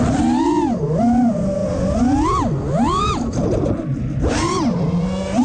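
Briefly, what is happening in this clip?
Brushless motors and propellers of a 5-inch FPV quadcopter whining, heard from the drone's onboard camera.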